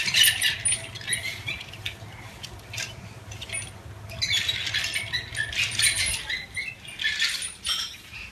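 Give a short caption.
A plastic toy train clattering and rattling as it is pushed and handled on a hard floor, in bursts.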